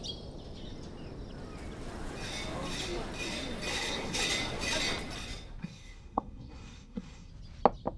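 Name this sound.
birds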